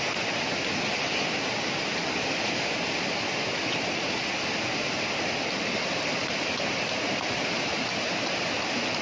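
Steady rushing of a nearby stream, with a few faint scattered knocks of a pestle in a clay bowl through the second half.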